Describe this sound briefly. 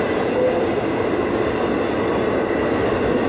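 CSX double-stack container freight cars rolling past close by: a steady, loud noise of steel wheels running on rail, with a thin high squeal from the wheels coming and going.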